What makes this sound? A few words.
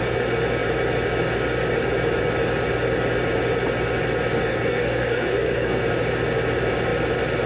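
background hum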